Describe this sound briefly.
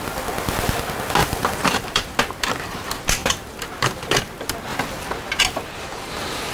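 Aluminium bottom cover of a Dell XPS 15 9500 laptop being prised off by hand: scattered clicks as its clips let go.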